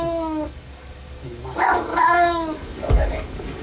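Domestic cat meowing: a long drawn-out meow tails off about half a second in, and a second long meow comes about two seconds in. A low thump follows near the end.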